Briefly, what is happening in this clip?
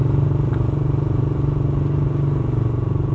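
Motorcycle engine running while riding.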